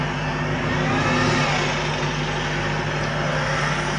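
Steady low hum over background noise, with a faint wavering sound rising and falling about one to two seconds in.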